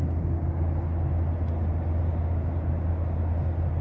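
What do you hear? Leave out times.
Steady cabin drone of a Boeing 737-800 in flight, heard from inside the passenger cabin: a low hum from the CFM56-7B engines under a constant rush of airflow noise.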